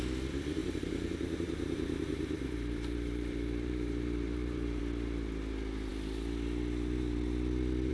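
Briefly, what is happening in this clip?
Kawasaki Ninja ZX-25R's 250 cc inline-four engine through a Best3 aftermarket exhaust, ridden at part throttle.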